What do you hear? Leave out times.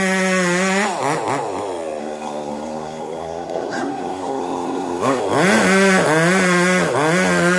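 Two-stroke chainsaw running at high revs, its pitch sagging and recovering again and again as it cuts into a coconut palm trunk.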